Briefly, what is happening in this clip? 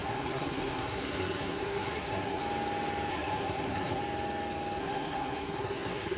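Electric piston air compressor running with a steady hum, with a few knocks and a sharp click as a tyre is worked onto its rim on a tyre-changer machine.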